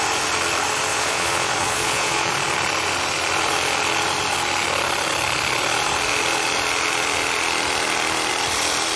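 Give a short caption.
Hyper Touch 6.5 amp corded reciprocating saw running, its bigger blade cutting through a birch log. The motor starts at once and its pitch wavers as the blade bites.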